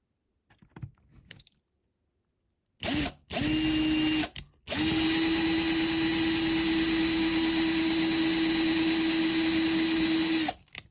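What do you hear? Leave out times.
Power drill running as it drills out the rivets of a die-cast toy car's baseplate, with a steady motor whine.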